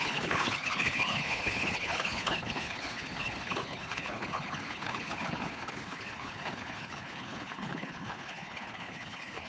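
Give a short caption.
Battery-powered ride-on toy ATV's electric motor whining steadily as it drives, its plastic wheels rolling and crunching over dry dirt. The whine fades as it drives away and grows louder again as it comes back.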